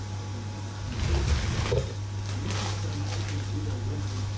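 A plastic bag of frozen food rustling and crackling as it is handled, with a few knocks, from about a second in, over a steady low kitchen hum.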